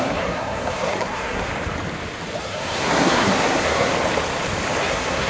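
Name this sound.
sea waves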